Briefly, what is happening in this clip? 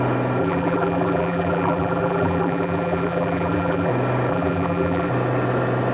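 Piper Malibu Mirage's turbocharged six-cylinder Lycoming engine and propeller droning steadily in high-altitude cruise at 2500 RPM, heard inside the cabin.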